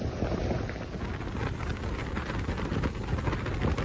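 Wind buffeting the microphone and water rushing along the hull of a bass boat running at speed, with its Mercury SeaPro 250 hp outboard under way. The noise is loud and steady.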